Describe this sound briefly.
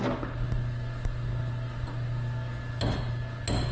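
Three sharp hammer blows on a steel punch, the third the loudest and ringing, driving a needle post into the planetary gear cage of a torque hub final drive.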